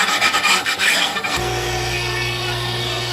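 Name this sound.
woodworking machines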